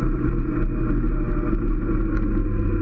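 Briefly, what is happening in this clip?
Motorcycle engine running while riding along a winding road, its pitch rising and falling smoothly several times as the rider opens and closes the throttle, over a steady low rumble.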